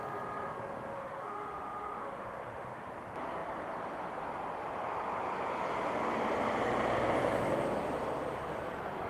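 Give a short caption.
Jet airliner's engines.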